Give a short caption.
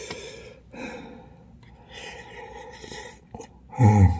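A man slurping and chewing instant cup ramen noodles, with irregular wet slurps and lip-smacking clicks.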